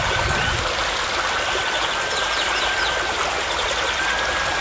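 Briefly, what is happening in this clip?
River water rushing over rocks, a steady flowing sound, with a few short high chirps scattered over it.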